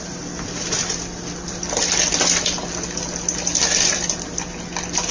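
Soaked basmati rice being poured from a bowl into a pot of boiling water: a patter and hiss of wet grains dropping in, coming in spells from about one and a half seconds in, over a steady low hum.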